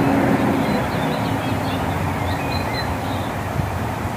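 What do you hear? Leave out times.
Small birds chirping and calling: many short, scattered high chirps over a steady, faint outdoor background hum.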